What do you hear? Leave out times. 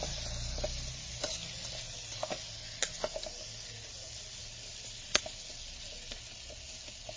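Beans, potatoes and spices sizzling in hot mustard oil in the steel pot of an electric kettle while a metal slotted spatula stirs them, scraping and clicking against the pot.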